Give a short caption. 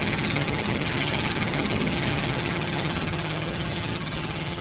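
Outrigger boat's engine running with rushing wind and water noise.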